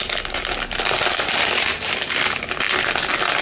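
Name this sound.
plastic bag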